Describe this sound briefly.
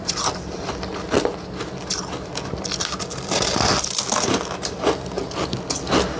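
Teeth biting and chewing a chunk of frozen white snow-ice, a run of crisp crunches and crackles throughout.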